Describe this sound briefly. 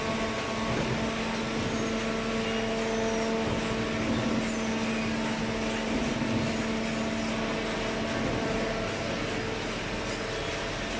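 Cardboard shredding and baling machinery running steadily: a loud, even mechanical din with a constant low hum from the motors and hydraulics.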